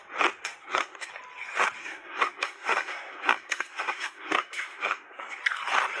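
A mouthful of ice being chewed close to the microphone: crisp crunches, about three a second.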